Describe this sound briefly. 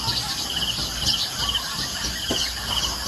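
Outdoor insect chorus.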